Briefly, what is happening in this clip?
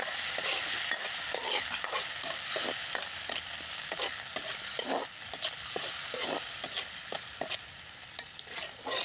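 Oil and chopped garlic sizzling in a steel wok while a metal ladle stirs, scraping and knocking sharply against the pan.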